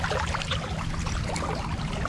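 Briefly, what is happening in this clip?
Steady low rumble of wind and water at a lakeshore, with a few sharp clicks.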